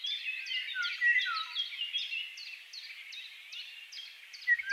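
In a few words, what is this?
golden oriole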